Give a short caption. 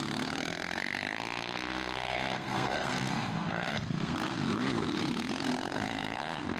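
Motocross dirt bike engines at racing speed, their pitch rising and falling over and over as the riders accelerate, shift and ease off.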